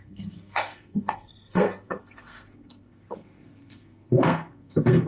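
Scattered handling knocks and clicks as a power cable is plugged into a cutting plotter and moved about on the table, a few sharp taps with the two heaviest knocks near the end.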